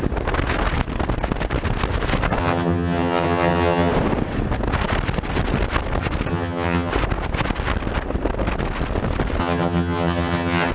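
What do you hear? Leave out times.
Wind rushing over the helmet or bike camera's microphone on a Yamaha Ténéré 600 at road speed, with the motorcycle's single-cylinder engine running underneath. A steady, loud rumble without let-up.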